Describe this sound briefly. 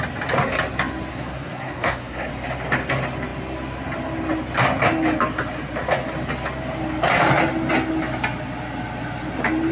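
Komatsu PC70 hydraulic excavator running steadily while digging.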